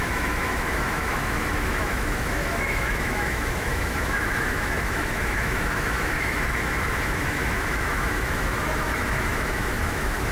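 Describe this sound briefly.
Ice-rink ambience from youth hockey game footage: a steady, dull low hum with faint, indistinct voices from the stands and the ice now and then.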